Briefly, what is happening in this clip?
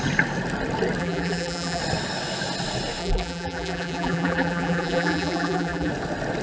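Muffled underwater noise heard through a camera's waterproof housing on a scuba dive.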